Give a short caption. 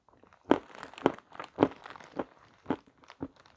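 A person chewing crunchy cake close to the microphone.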